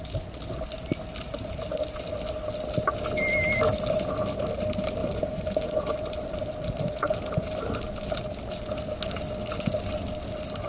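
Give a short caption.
Underwater ambience: a constant fine crackle of small clicks over a steady hum.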